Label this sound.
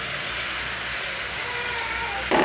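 spoon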